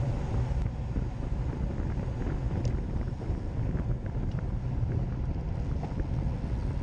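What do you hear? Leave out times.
Wind rushing over the microphone of a camera mounted on a road bike ridden at racing speed, with a steady low rumble of road and tyre noise.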